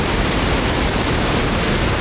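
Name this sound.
water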